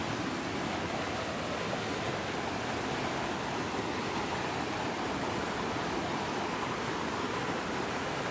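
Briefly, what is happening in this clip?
Mountain creek cascading over granite boulders and down a waterfall: a steady rush of white water.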